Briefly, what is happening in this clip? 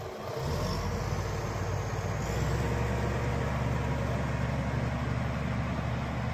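Shantui SD16 crawler bulldozer's diesel engine running steadily as the dozer works a soil stockpile.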